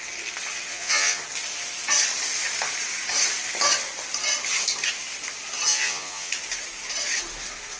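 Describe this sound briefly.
Spiced meat and onions sizzling in hot oil in a wok, while a spatula stirs and scrapes against the pan in repeated sharp clicks.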